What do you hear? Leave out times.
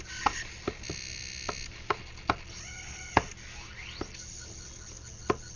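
Fingers tapping the buttons of a grid pad MIDI controller: a run of irregular soft clicks and knocks, with some strikes louder than others.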